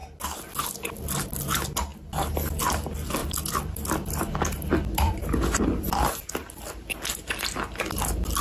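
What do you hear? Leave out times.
Biting and chewing a lump of Lerkin chalk coated in wet clay paste: many crisp crunches in quick succession as the chalk breaks between the teeth.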